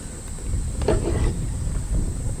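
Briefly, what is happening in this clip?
Steady high insect chirring in the open air.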